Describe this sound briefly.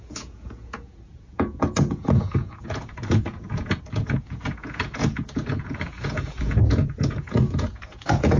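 Irregular clicks, taps and knocks of hand work on a tube amp chassis, with a few louder thunks, as the metal doghouse cover over the filter capacitors is taken off.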